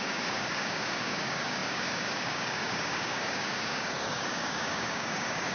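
Steady rush of creek water pouring over a low rock-ledge waterfall and a dam spillway, the flow running strong after recent rains.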